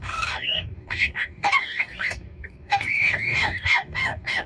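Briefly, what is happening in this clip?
Amazon parrots calling.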